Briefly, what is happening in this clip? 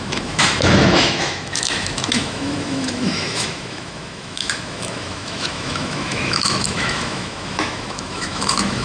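Mouth chewing and crunching Pringles-style stackable potato crisps, with irregular short crunches.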